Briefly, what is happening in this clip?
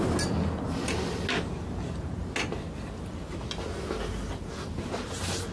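Plastic clicks and knocks from a Ricoh IM C-series fuser unit being reassembled by hand, its parts and cover pressed into place. The clicks come irregularly, about a dozen of them.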